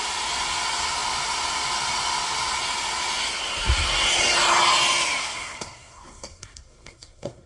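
Hand-held blow dryer running steadily while heating the covering over a spliced wire. About four seconds in there is a low thump and the dryer gets louder as it swings toward the microphone. It is switched off about a second later and winds down, leaving a few light handling clicks.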